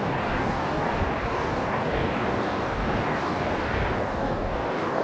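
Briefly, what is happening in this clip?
Fast river riffle rushing close by, a steady even hiss of moving water.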